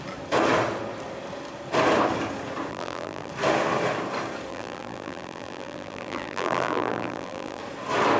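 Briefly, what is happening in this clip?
Hydraulic excavator's bucket striking and breaking apart a large packed-snow sculpture.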